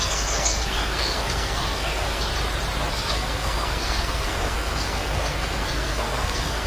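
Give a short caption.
Steady rain on the tent fabric, an even hiss with a few faint high chirps.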